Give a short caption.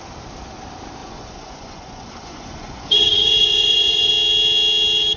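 Riding noise from a Suzuki Gixxer 250's single-cylinder engine and the wind, running steadily. A horn sounds loud and close.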